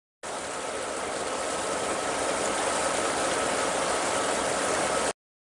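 A boat's engine running close by: a loud, steady mechanical clatter with a faint steady whine in it. It cuts in abruptly just under half a second in and cuts off abruptly about a second before the end.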